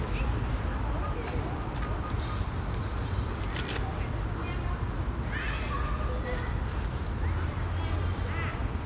Beside the playground, Jacobystraße, Berlin, Germany - Beside the playground and the parked cars
Residential apartment blocks start very close to the concrete expanse of Alexanderplatz and the huge roads of the area. Once inside surrounded by the multi-storey buildings it is a different, much quieter, world, of car parks, green areas, trees and playgrounds. The city is very present at a distance. Sirens frequently pass, shifting their pitch at speed. But there is time for the children, rustling leaves and footsteps, even an occasional crow or sparrow.